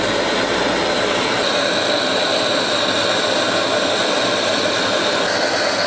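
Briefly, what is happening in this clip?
Handheld gas blowtorch burning with a steady, even hiss as its flame heats a small metal rod on firebricks.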